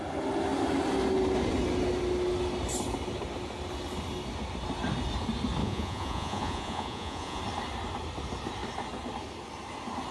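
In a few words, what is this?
freight train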